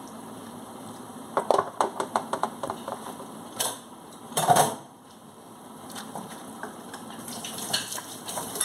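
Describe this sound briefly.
Kitchen tap running into a stainless steel sink during hand dish-washing, with scattered clinks and knocks of pans and dishes against the sink.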